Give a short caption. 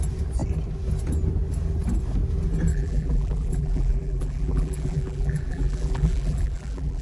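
Jeep Wrangler driving slowly over a sandy trail, heard from inside the cab: a steady low engine and road rumble with frequent small rattles and clicks from the body and interior.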